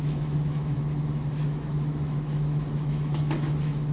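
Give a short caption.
Steady low mechanical hum, like a running fan or motor.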